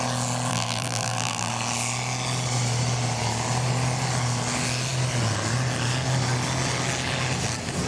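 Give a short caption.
Diesel engine of a 4.5-tonne sport-class pulling tractor running flat out under load while it drags the weight-transfer sled down the track: a steady, loud, deep drone held throughout.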